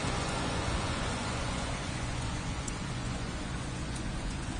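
Heavy rain from a brief thunderstorm downpour, a steady even hiss with a few sharp ticks of single drops striking close by.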